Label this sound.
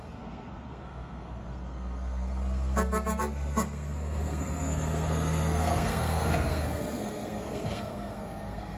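truck horn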